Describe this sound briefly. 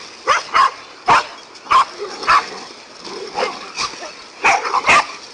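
Several small dogs barking and yipping at once in rapid, overlapping volleys, the frenzied barking of a pack attacking a snake.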